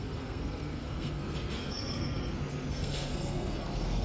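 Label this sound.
bus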